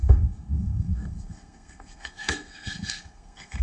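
Kitchen knife sawing through hard air-dried meat on a wooden cutting board, with low thumps of the board and meat being handled in the first second or so and a few sharp knocks later on.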